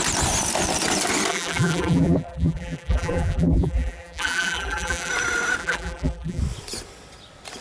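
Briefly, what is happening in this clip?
Electric Traxxas E-Revo RC truck driving, its motor whining up and down in pitch with the throttle, over a fast rattle from the drivetrain and a shredded tyre.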